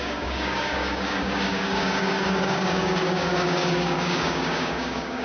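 Large radio-controlled model Lockheed Super Constellation flying past, its four propeller engines droning together. The drone swells to a peak about midway, drops slightly in pitch as the plane passes, then fades.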